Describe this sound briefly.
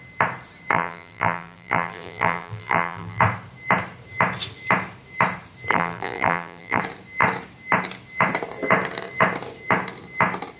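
Small speakers driven by a car audio power amplifier, popping with each edge of a very low-frequency square-wave test tone.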